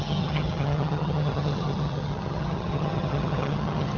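Semi truck's diesel engine running with a steady low hum, heard from inside the cab as the truck moves slowly.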